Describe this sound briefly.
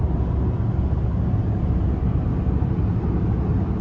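Steady road and wind noise inside a car cruising at highway speed: a loud, even rumble weighted toward the low end.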